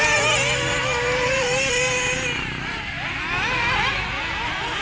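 Small high-revving engines of several radio-controlled racing buggies, their overlapping notes rising and falling with the throttle; one steady note drops away about halfway through.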